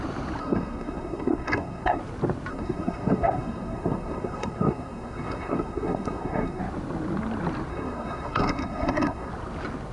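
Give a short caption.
Small clicks and knocks from a sailing kayak's tiller and fittings as the tiller is lifted over to the other side, over a low steady hiss of water and wind.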